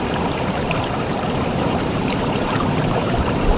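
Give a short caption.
River water flowing and trickling, a steady even rush.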